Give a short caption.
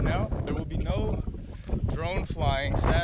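Strong wind buffeting the microphone, a heavy steady rumble, with people's voices talking through it.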